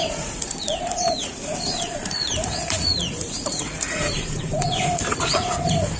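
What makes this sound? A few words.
fire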